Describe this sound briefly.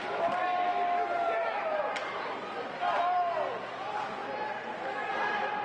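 Ice hockey play.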